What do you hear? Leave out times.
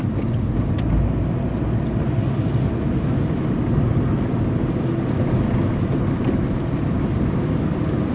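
Car being driven, heard from inside the cabin.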